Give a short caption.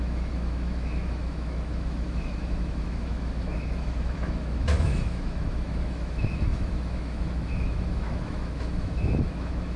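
Steady low rumble of idling engines and road traffic around a ferry harbour.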